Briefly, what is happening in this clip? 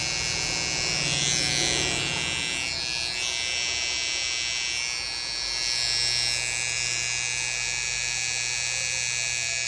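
TPOB X cordless hair trimmer with a gold Psycho T-blade running at full speed for a sound test: a steady, high electric buzz.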